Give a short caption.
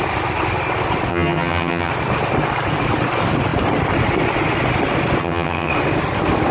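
Steady engine and road noise of street traffic heard from a vehicle riding among motorbikes and cars.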